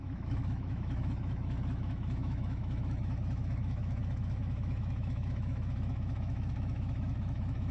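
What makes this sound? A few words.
diesel engine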